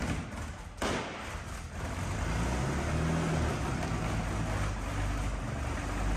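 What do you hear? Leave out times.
Engine running after a hard start.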